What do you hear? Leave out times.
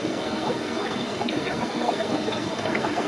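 Lucas horizontal boring mill running in its high spindle range while an end mill makes a continuous milling cut along a metal bracket. A steady machine drone and faint whine, with many small ticks of chips striking the table.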